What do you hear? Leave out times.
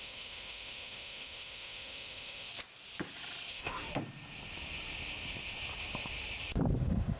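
A steady, high insect chorus.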